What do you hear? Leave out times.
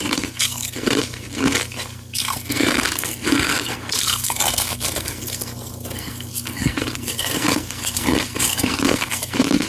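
Close-miked crunching and chewing of ice in the mouth: many irregular crisp bites and crunches of powdery and refrozen ice.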